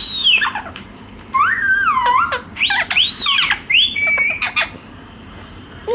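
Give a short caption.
Pet green parakeet calling from its cage: shrill squawks that rise and fall, in three bursts with short pauses between.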